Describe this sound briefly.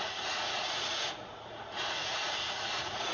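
Cutting torch hissing as it blows through the rusted steel of an old floor pan. The noise comes and goes in long stretches with short breaks between them.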